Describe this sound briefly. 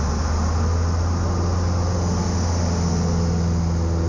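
Cessna Aerobat's piston engine and propeller droning steadily, heard inside the cockpit during an aileron roll.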